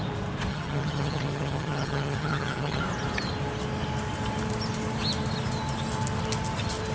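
A horse's hoofbeats in the soft sand footing of a riding arena, with small birds chirping.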